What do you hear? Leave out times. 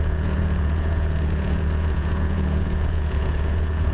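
An off-road vehicle's engine running and revving, its pitch wavering up and down.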